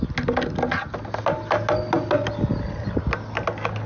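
Plastic toy figures tapping and clacking against the playground pole and its plastic base: a run of light, quick taps, with a few louder knocks in the middle that ring briefly.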